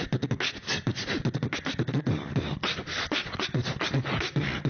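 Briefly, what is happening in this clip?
A beatboxer performing solo into a microphone: a fast, dense run of percussive mouth sounds.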